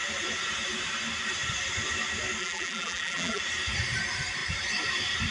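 Stationary steam tank locomotive blowing off steam from its safety valves: a steady hiss of escaping steam at an even level.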